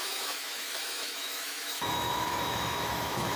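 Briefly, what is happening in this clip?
Dyson cordless stick vacuum running with a steady whine.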